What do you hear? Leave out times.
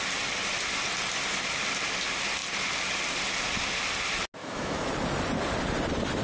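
Heavy rain pouring down, a steady dense hiss of rain on roads and pavement with a few low thumps.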